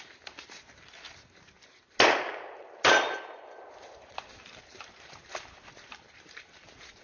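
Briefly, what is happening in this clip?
Gunshots fired one at a time.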